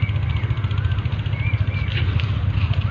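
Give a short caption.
Birds calling in many short, wavering notes over a steady low rumble.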